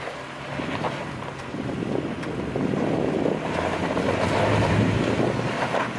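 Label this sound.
truck engine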